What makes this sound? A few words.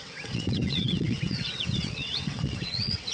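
birds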